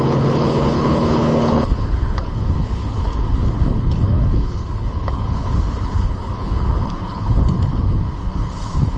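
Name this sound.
engine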